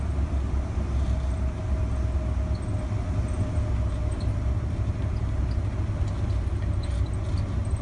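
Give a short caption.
B-17 Flying Fortress's four Wright R-1820 Cyclone radial engines heard from inside the glazed nose as the bomber rolls down the runway: a loud, steady, deep drone.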